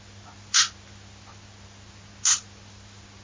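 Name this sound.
clicks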